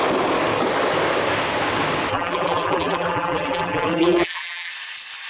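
Steady loud rushing air noise from the blower of an air-supported tennis dome, with faint ticks of play over it. About four seconds in it drops abruptly to a thinner hiss without the low rumble.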